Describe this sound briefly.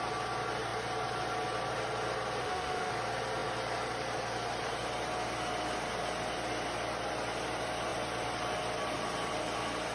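Rosehip pulping machine running steadily with a low motor hum as cooked rosehips are worked through its stainless-steel drum into pulp.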